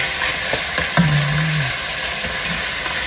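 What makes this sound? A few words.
frying food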